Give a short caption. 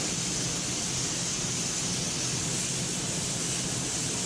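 Industrial filter-changing machine running with a steady, even hiss over a low hum.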